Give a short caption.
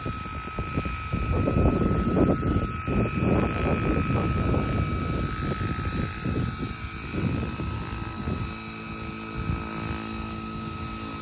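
Vario Chinook tandem-rotor model helicopter running.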